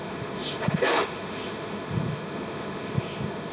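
Bernese Mountain Dog giving one short, sharp breathy huff about half a second in, just after a couple of faint clicks.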